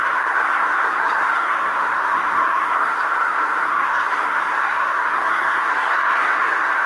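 Steady hiss of road and wind noise inside a moving car, picked up by a dashcam microphone.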